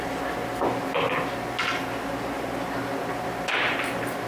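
Pool balls clacking: about half a dozen sharp clicks and knocks of cue tip and balls, the loudest a ringing knock near the end, over a steady room hum.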